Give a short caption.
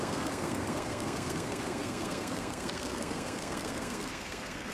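Forest fire burning through conifer trees: a loud, steady rushing noise that shifts abruptly several times.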